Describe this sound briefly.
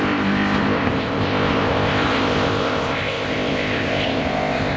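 Excavator's diesel engine running steadily, with held tones over a low rumble.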